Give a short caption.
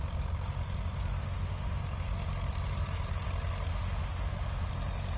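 A Farmall tractor's engine running steadily while it is hitched to a tractor-pull sled.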